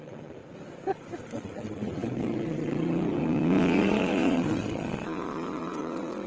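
A motor vehicle drives past. Its engine note rises in pitch and grows louder to a peak around the middle, then drops away into a steadier engine hum near the end. A single sharp click comes about a second in.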